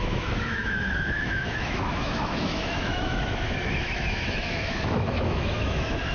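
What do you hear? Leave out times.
A pack of racing go-karts running hard on an indoor track. Several motor whines rise and fall in pitch as the karts brake and accelerate through the corners.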